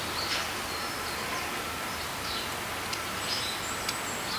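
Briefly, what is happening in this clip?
Small birds chirping now and then over a steady low background hum.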